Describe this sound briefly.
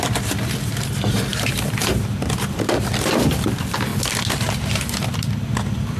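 Sparse light clicks and taps of trading cards in hard plastic cases being handled and set down on a table.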